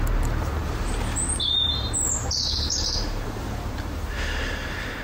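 Birds chirping: a quick run of short, high calls gliding in pitch from about one and a half seconds in to about three seconds in, over a faint steady low rumble.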